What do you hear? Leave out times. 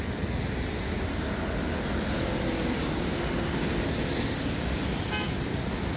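Steady low rumble of distant engines, with faint short tones now and then.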